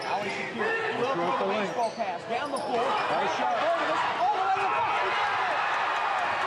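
Live basketball game in a gym: a basketball bouncing on the hardwood amid a loud crowd shouting and cheering, which rises as the home team celebrates near the end.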